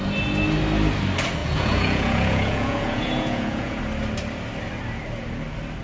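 A motor vehicle's engine running, loudest about one and a half seconds in and then slowly fading, with a couple of faint clicks.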